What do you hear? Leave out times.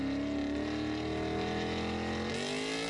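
Swapped 6.2-litre LS3 V8 in a Mazda Miata, heard from inside the cabin.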